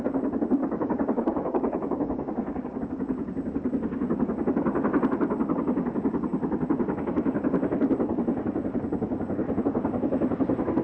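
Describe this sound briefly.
Steam locomotive Duchess of Hamilton, a four-cylinder LMS Pacific, working hard up a gradient, its exhaust beating in a dense, steady rush.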